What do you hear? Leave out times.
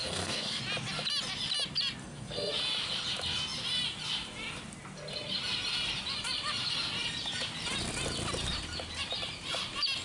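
A flock of young white zebra finches calling continuously, many short overlapping calls.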